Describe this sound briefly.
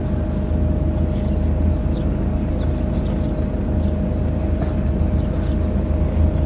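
Opel Insignia creeping forward slowly at low speed, heard from inside the cabin as a steady low rumble with a faint steady hum. The car is held to a crawl so the automatic park assist can scan for a parking space.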